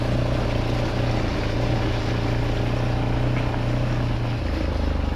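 A vehicle engine running steadily, its pitch dropping to a lower note about four and a half seconds in.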